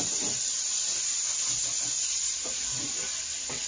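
Shrimp frying in hot oil in a stovetop pot: a steady loud sizzle that eases off a little about two and a half seconds in.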